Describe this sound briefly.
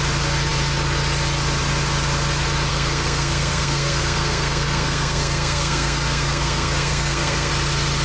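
Pressure washer's gas engine running at a steady speed, an even hum with a steady hiss over it.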